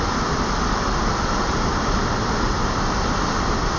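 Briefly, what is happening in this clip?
Water pouring in heavy streams from the concrete tubes of a large sculptural fountain and splashing into its pool: a constant, even rushing.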